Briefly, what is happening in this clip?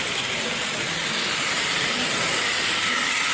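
Playcraft model electric trains running round the layout.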